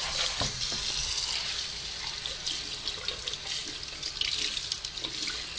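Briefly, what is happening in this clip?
Kitchen tap running, its stream splashing over raw chicken livers in a mesh strainer in the sink as they are rinsed.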